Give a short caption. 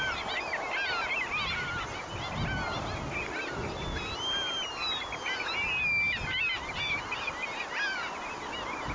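A flock of geese honking, many calls overlapping throughout.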